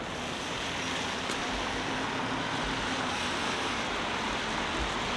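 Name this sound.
traffic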